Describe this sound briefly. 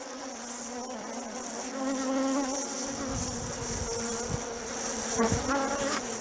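Bees buzzing, a droning hum that wavers in pitch, over a steady high-pitched hiss.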